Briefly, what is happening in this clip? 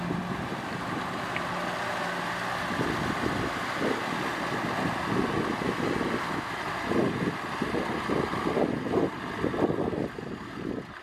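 Kubota M6040SU tractor's diesel engine running under load while its rotary tiller churns through flooded paddy mud.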